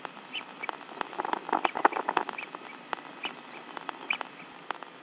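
Raindrops tapping irregularly on the nest camera and twigs, a sharp tick every few tenths of a second, thickening into a denser patter about one to two seconds in.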